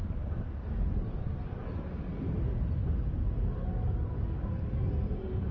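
Loud outdoor city noise: a steady, rumbling haze heaviest in the low end, with a few faint steady tones in it and no clear single source.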